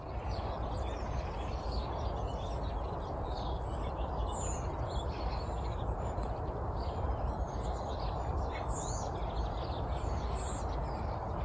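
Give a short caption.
Windy outdoor ambience, a steady rushing haze with low wind rumble on the microphone.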